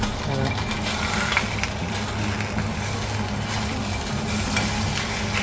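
Flour-dusted pork loin slices sizzling in oil in a frying pan, with light clicks and scrapes of wooden chopsticks as the slices are turned over.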